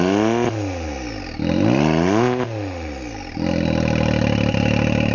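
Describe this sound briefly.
Can-Am Maverick X3 MAX's turbocharged three-cylinder engine blipped through an EVO Shocker electric cutout exhaust with the flap open: about six quick revs that rise and fall, with a loud idle between them.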